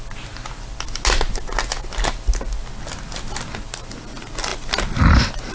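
Glossy black plastic zip-top bag crinkling and crackling in gloved hands as it is pulled open, with a sharp crackle about a second in and a louder crackle with a thump near the end.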